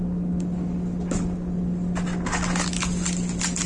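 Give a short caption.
Cardboard box packaging and paper inserts being handled and slid out by hand.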